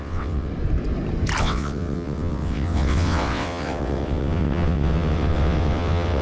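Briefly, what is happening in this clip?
Wind rushing on the microphone over shallow lake water.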